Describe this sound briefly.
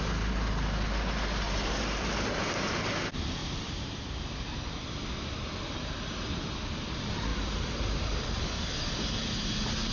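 Road traffic: motor vehicle engines running and passing.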